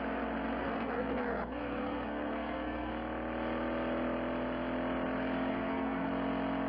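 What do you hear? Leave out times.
Engine and tyre noise heard inside a Jeep Wrangler on a gravel road.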